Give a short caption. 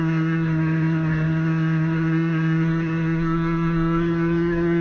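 Model airplane engine of a Sig Kadet LT40 RC trainer running steadily, heard up close from a camera mounted on the plane.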